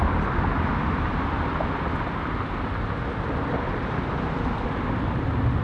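Boeing 767-300ER's twin jet engines at takeoff power, heard from a distance as a steady low rumble with hiss as the airliner begins its takeoff roll.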